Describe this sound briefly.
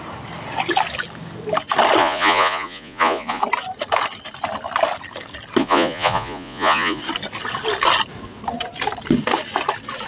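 Hands kneading and squeezing thick wet grey mud in a plastic tub: irregular wet squelches, sloshes and splashes.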